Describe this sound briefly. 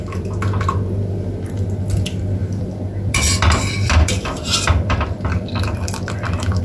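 Metal kitchenware clinking and clattering: a wire skimmer knocking against a stainless steel pot as cooked pasta is lifted out of the water.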